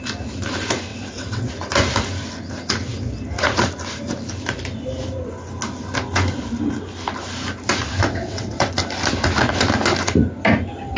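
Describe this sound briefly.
Plastic courier mailer bag being torn open and handled.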